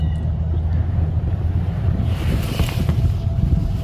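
Wind rumbling on the microphone by a lake shore, a low steady buffeting, with a brief faint rustle of reeds or clothing about two and a half seconds in.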